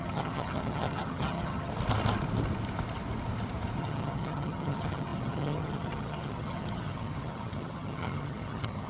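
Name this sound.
wind noise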